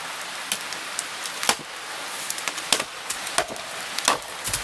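An axe chopping firewood: about six sharp strikes, roughly one a second.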